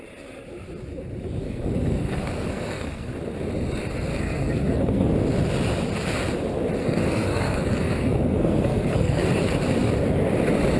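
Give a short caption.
Wind buffeting an action camera's microphone as a skier runs down a groomed slope, with the skis running over the snow.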